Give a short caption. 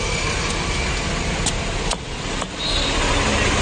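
Street traffic rumbling with vehicle horns tooting.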